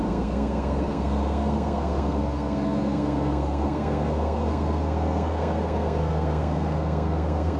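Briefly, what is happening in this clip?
A motor running steadily with a low, engine-like rumble.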